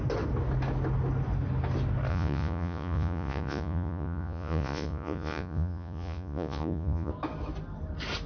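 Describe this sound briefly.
Scattered clicks and knocks of hands and a tool working on the nuts inside a Talbot Express van's front door cavity, the sheet-metal door panel taking the taps.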